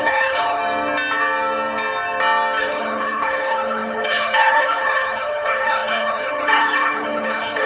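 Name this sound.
church bell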